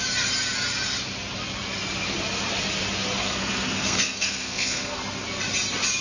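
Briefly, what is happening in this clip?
Repeated rubbing and scraping as a flat tool is stroked over a sticker being pressed onto a painted metal brake caliper.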